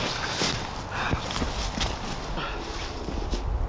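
Footsteps and rustling on snow-dusted dry leaf litter, with several sharp crunches.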